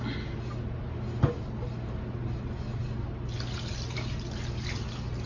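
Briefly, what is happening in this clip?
Thin chile sauce and rinse water poured from a blender jar into a steel pot of sauce, splashing and dripping in two pours.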